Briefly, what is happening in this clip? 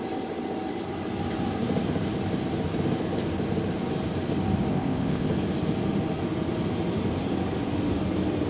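Streetcar running, heard from inside the passenger cabin.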